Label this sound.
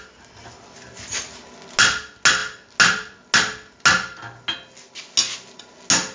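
hammer on anvil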